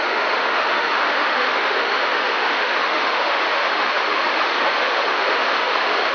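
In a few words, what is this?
water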